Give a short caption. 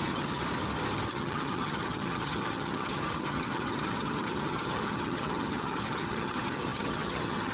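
Tractor engine running steadily under load, mixed with the continuous mechanical clatter of a tractor-mounted reaper binder cutting and binding wheat.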